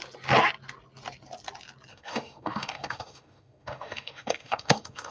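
Crinkling and crackling of a Panini Mosaic trading-card box and its wrapping as it is handled and opened, in irregular bursts with the loudest crackle about half a second in.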